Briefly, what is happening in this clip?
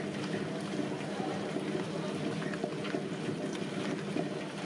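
Wet grinder running steadily: a motor hum with the stone roller churning and scraping through thick batter in the spinning steel drum.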